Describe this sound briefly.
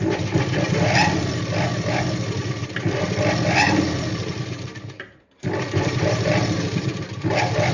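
Black straight-stitch sewing machine running at speed, top-stitching a blouse seam. A short burst comes first.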